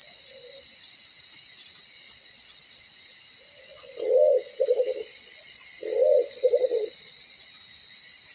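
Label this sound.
pigeon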